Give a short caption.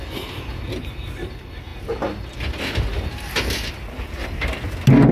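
Loose rock knocking and scraping against other rock and the steel of a stopped jaw crusher as stones are shifted by hand in its jaws.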